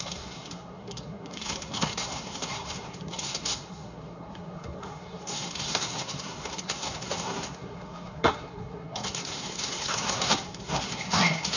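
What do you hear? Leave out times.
Plastic spatula scraping and lifting taquitos off a foil-lined baking sheet.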